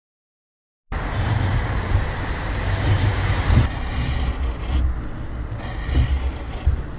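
Silence for about a second, then a wood chisel pushed by hand paring a marked notch out of a wooden block: uneven scraping and crunching over a low rumble.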